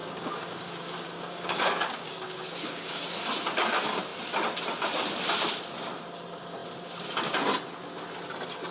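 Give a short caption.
Hydraulic excavator with a demolition jaw attachment crushing concrete rubble: irregular loud cracks and crunches of breaking concrete over the steady running of its diesel engine.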